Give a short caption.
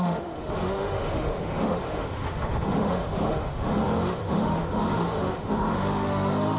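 Off-road race vehicle's engine at full throttle, revving up and down through the gears.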